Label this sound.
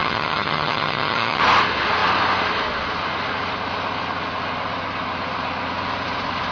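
truck engine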